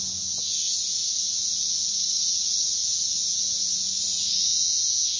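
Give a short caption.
A chorus of Brood X periodical cicadas: a loud, steady, high-pitched buzzing drone that swells and eases slightly but never stops.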